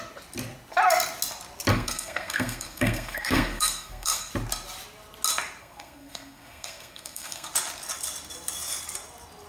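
Rainbow lorikeet playing with a hollow plastic ball toy on a tile floor: a run of sharp clacks, knocks and rattles as the toy is tossed and bumped against the floor and cupboard plinth, densest in the first half and thinning to scattered clicks. Two short pitched calls are heard near the start.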